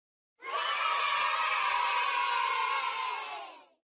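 A group of children cheering together: one sustained cheer that starts about half a second in and fades out just before the end.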